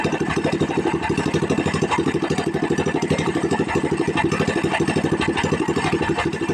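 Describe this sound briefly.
Pro-Quip 18 hp gasoline engine running steadily at an even speed, with a fast, regular firing pulse.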